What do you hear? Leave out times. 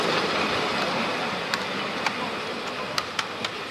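Narrow-gauge train wagons rolling away on the rails, the rumble of their wheels fading steadily.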